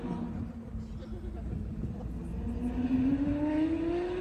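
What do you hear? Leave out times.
A car engine running past.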